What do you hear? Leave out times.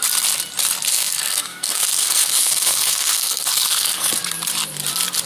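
Clear plastic packaging crinkling and rustling as it is handled and pulled open, with many small irregular crackles.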